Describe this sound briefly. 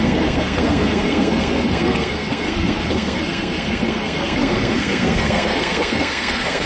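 Steady rumble and road noise of a moving vehicle at a constant pace, with a faint high whine running through it.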